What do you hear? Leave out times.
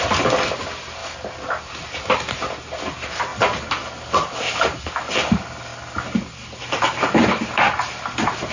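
Kittens playing and scuffling: irregular soft thumps, scratches and rustles of paws on carpet and a fabric toy cover.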